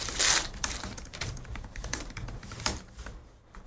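A foil trading-card pack torn open with a crinkling rip in the first second, followed by a run of light clicks and ticks as the cards inside are slid out and flipped through by hand.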